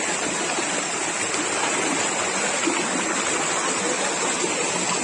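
Shallow stream water rushing steadily over rocks and boulders, heard right at the water's surface.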